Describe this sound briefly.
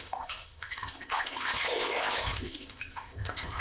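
Water from a running tap being splashed onto the face with cupped hands to rinse off after a shave.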